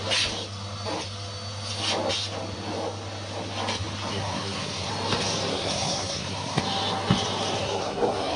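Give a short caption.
Numatic Hetty cylinder vacuum cleaner running steadily, its crevice tool sucking over carpeted stairs, with scattered short clicks and rattles.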